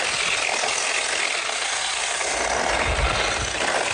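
Radio-controlled four-wheel-drive drift car running over rough asphalt: its electric motor and tyres make a steady scraping noise.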